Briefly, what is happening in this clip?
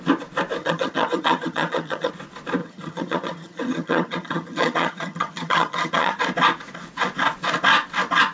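Wooden stylus scratching the black coating off a scratch-art card in quick, repeated short strokes, pausing briefly now and then.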